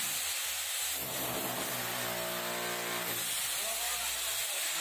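INGCO 1500 W rotary hammer chiselling into a concrete column, a loud steady hammering rattle with its motor running; it stops right at the end.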